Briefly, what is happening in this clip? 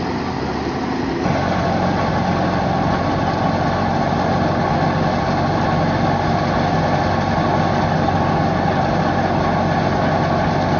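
Tractor-driven wheat thresher running steadily while threshing wheat sheaves.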